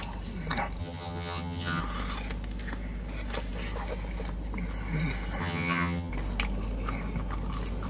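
A person biting and chewing pepperoni pizza close to the microphone, the crust giving short crunches, over a steady low hum.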